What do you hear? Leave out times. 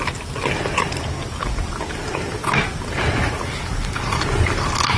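German Shepherd puppy chewing a raw carrot.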